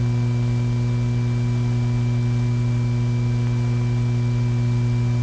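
Steady electrical hum, a low drone with a few faint higher tones held level throughout: the background hum of an old film soundtrack, with no handling sounds from the gun.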